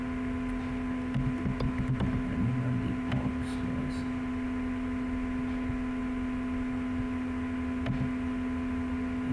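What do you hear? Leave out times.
A steady electrical hum with scattered clicks and taps of a computer keyboard and mouse.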